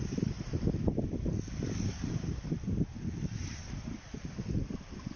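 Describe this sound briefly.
Wind buffeting the phone's microphone in uneven gusts, with small waves washing at the shoreline underneath.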